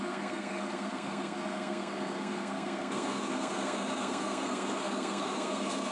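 Crane truck's diesel engine running steadily, a constant hum with no revving; louder and closer from about halfway in.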